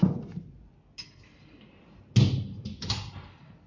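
Books being set into a compartment of a small smart bookcase and its cabinet door being pushed shut: a few knocks and clicks, the loudest a sharp thump about two seconds in.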